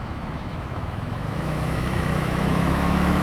in the railroad crossing, Bird call, Traffic sound, The train passes by
Zoom H2n MS+ XY